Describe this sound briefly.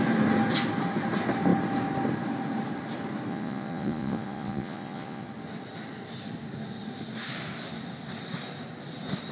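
NJ Transit North Jersey Coast Line push-pull train pulling out, made up of Comet V coaches with an ALP-46A electric locomotive pushing at the rear.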